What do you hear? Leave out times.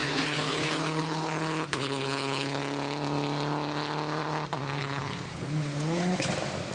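A rally car's engine runs at high revs.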